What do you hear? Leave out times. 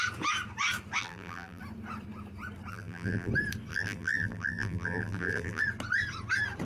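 Young American bully puppies whining and yelping.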